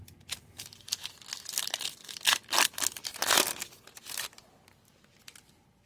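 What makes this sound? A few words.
card pack wrapper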